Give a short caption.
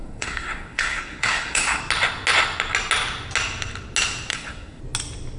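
A ceramic soup spoon and chopsticks clinking and scraping against a bowl as pho is stirred, with the broth splashing, in a dense run of clicks that thins out to scattered taps.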